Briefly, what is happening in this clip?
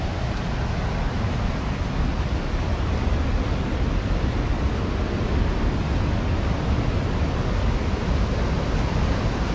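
The Kettle River running high in flood: a steady, deep rush of fast water with no breaks.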